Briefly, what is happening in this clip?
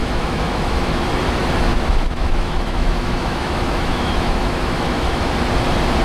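Steady rumble of idling fire and emergency vehicle engines with a constant hum, mixed with wind buffeting the microphone.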